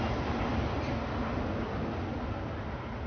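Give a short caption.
Freight train rolling past on the far track, a steady rumble of wheels on rail that fades away as the last wagons pass and the train moves off.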